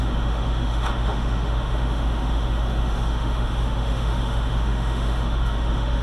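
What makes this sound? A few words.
machine hum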